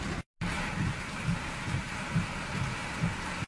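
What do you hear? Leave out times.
Heavy rain pelting a car's roof and windshield, heard from inside the car, a dense hiss with an irregular low rumble underneath.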